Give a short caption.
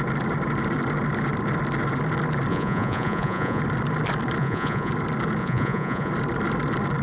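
A boat's engine running steadily at constant speed, with an even hum and no change in pitch or level.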